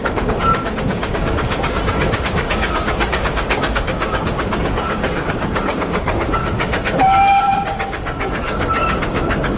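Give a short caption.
Narrow-gauge steam railway train heard from an open carriage, running steadily along the track with the rumble and clatter of wheels on rails.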